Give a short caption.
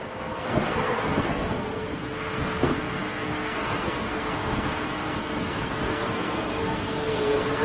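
Steel highway guardrail being sheared by an excavator-mounted Promove SC2200 scrap shear.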